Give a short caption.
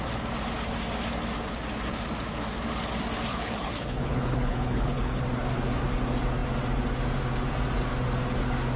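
Ford 7710 tractor engine running steadily under way, heard from inside the cab.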